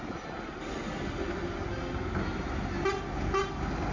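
Articulated lorry pulling away, its diesel engine running, with two short blasts of its horn about three seconds in.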